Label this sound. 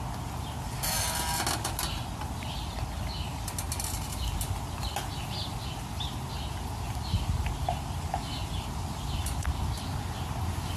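outdoor ambience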